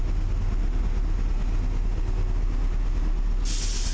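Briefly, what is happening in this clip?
Narrow-gauge train of the Roma–Giardinetti railway running, a steady low rumble.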